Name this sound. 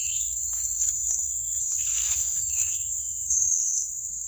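insects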